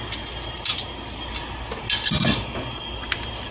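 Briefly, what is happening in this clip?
Kitchen handling sounds as rinsed dried anchovies and kelp are put from a metal mesh strainer into a stainless pot of water.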